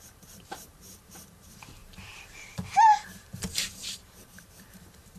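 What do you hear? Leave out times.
Graphite pencil sketching lightly on drawing paper, faint scratchy strokes.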